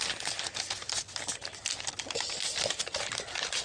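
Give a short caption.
A sheet of lined notebook paper being folded and creased by hand into a paper fortune teller: irregular crinkling and rustling with many short crackles, coming and going.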